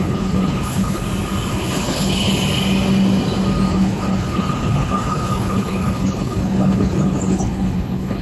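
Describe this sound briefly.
Electric suburban train running past along the platform at close range: a steady rumble of wheels on rail with a constant low hum and a thin high whine above it.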